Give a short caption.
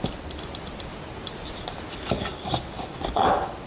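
Light metallic clicks and ticks of a backpacking pot's folding wire handle as the pot is turned in the hand.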